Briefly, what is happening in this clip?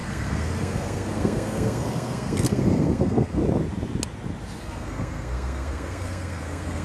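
Roadside traffic noise over a steady low engine hum.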